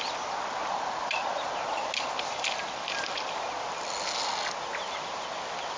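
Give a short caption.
Songbirds singing: many short, sharp high notes and several rapid trills, over a steady background hiss.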